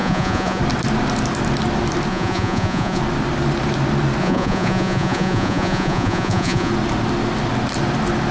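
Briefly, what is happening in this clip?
Thin clear plastic packet crinkling and crackling in the hands as it is worked open, a scatter of small irregular crackles. A steady low hum runs underneath.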